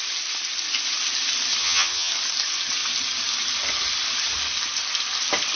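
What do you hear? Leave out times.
Sliced hot dogs and bologna frying in a nonstick skillet: a steady sizzle, stirred with a wooden spoon, with occasional knocks of the spoon against the pan.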